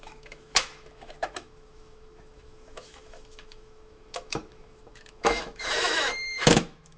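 Light metallic clicks and taps as the sheet-metal cover plate is set over the wiring on top of an electric water heater. About five seconds in, a cordless drill/driver runs for about a second, driving a quarter-inch top plate screw, and then comes a single sharp knock.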